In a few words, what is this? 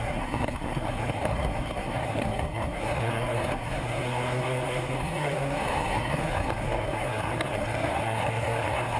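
car engine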